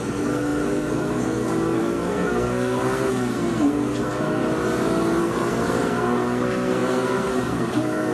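Porsche 911 GT3 (997) flat-six engine heard from inside the cabin, pulling hard with its pitch climbing. The revs drop sharply about three and a half seconds in and again near the end as the driver shifts up through the manual gearbox, then climb again.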